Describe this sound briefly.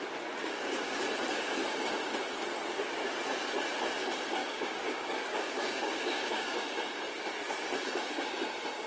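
Trenord double-deck regional train with an E464 electric locomotive rolling out of the station past the platform.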